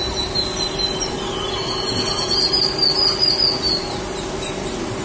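Babblers calling in high, thin, squeaky notes, a quick run of them loudest between about one and a half and three and a half seconds in, over a steady low hum.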